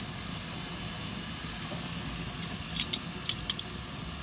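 Marinated raw chicken breasts sizzling on hot grill grates, a steady hiss. Metal tongs click sharply against the grates several times about three seconds in.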